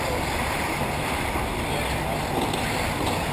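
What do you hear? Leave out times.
Steady rushing outdoor noise with a low rumble, typical of wind on the microphone.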